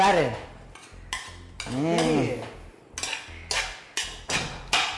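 A metal spoon stirring in a kadai, clinking and knocking against the pan in a quick run of about four knocks a second through the second half, with a brief voice sound about two seconds in.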